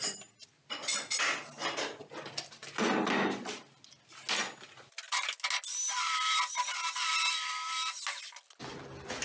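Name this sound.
electric drill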